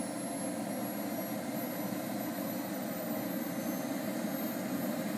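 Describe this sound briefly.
Model jet's small gas turbine engine running on the ground: a steady rushing noise with a high whine that slowly climbs in pitch.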